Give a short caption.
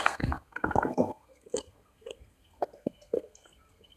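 Close-up mouth sounds of chewing and biting food eaten by hand: rice, spicy meatballs and raw cucumber.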